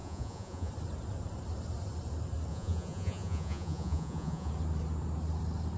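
Cummins ISB diesel engine of an International MV truck idling, heard as a steady low hum; a second low tone joins about halfway through. A faint steady high-pitched tone runs over it.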